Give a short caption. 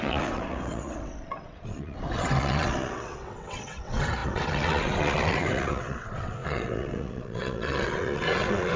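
Modified off-road 4x4's engine revving hard as it climbs a steep dirt slope, the revs rising and falling again and again.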